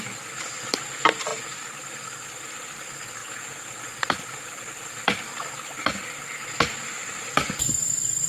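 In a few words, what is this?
hand tool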